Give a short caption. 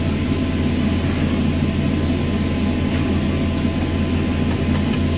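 Steady low machine hum, with a few faint light clinks of a metal spoon against a stainless steel mixing bowl and metal baking sheet as cookie dough is scooped out.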